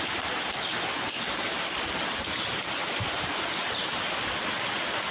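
Footsteps on a dirt forest path, a few scattered soft steps and clicks, over a steady hiss of forest ambience such as flowing water, with faint bird or insect chirps.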